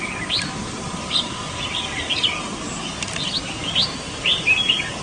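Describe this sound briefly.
Red-whiskered bulbuls calling.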